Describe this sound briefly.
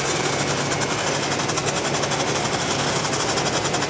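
Supreme Fireworks Large Strobe ground fountain burning steadily, its strobe composition giving a dense, unbroken stream of rapid small pops over a constant hiss.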